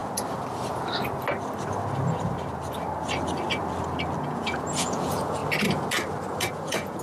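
Rear coil spring being worked out of its seat on the rear axle: scattered sharp metal clinks and taps as it shifts against the axle and mounts, a few together near the end, the loudest just before it goes quiet.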